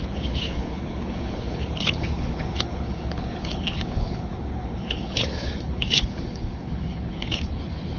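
Fillet knife slicing along a mahi-mahi's backbone toward the rib cage, a series of short crisp crunching strokes as the blade cuts through skin and flesh, over a steady low rumble.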